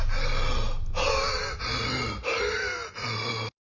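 A person's wordless, startled vocal outbursts: four short cries in a row, then the sound cuts off suddenly.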